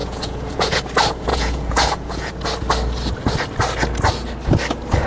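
Threaded pusher tools being turned by hand into the screw holes of a Cummins ISX ECM's metal cover, giving irregular clicks and scrapes of metal on metal as the threads bite into the lid to jack it off the unit.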